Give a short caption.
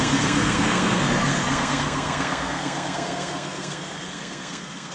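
A ride-on miniature railway locomotive hauling a riding car passes close by and runs off along the track: a steady low hum with running noise that fades away steadily as it goes.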